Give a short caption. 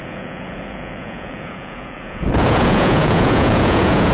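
Fujiair FP-9C portable air conditioner running with a steady rushing hum.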